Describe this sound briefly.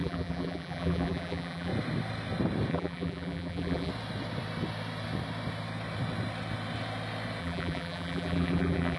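Compact tractor's engine running under load as it drags a mouldboard plough through soil, its steady note broken by several rougher, louder surges.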